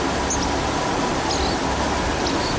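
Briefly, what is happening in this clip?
Outdoor ambience.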